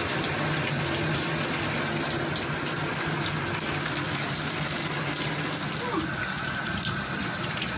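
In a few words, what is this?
water tap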